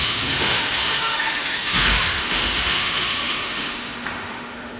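Air rowing machine's fan flywheel whooshing with each hard drive stroke: two surges about two seconds apart, easing off towards the end.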